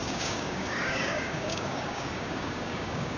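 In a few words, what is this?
ambience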